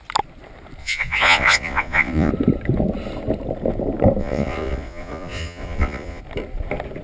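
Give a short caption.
Water sloshing and gurgling against a camera on a pole spear as it moves at and just under the surface, in loud irregular surges.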